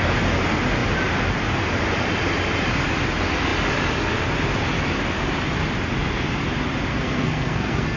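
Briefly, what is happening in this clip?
Road traffic going by.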